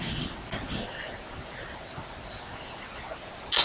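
Computer mouse clicks: a sharp click under a second in and a louder one near the end, with a few faint ticks between, over quiet room tone.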